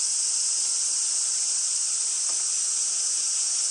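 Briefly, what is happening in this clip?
Cicadas singing in a loud, steady chorus, one unbroken high-pitched drone. A few faint clicks from a spinning rod and reel being handled sound through it.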